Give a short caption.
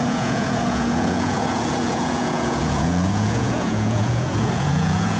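Toyota Land Cruiser engine revved hard while the vehicle is bogged in deep mud.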